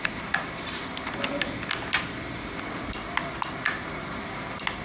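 Rotary encoder knob on a 3D printer's graphic LCD controller being turned and pressed by hand: an irregular series of about a dozen sharp clicks, a few of them with a short high chirp.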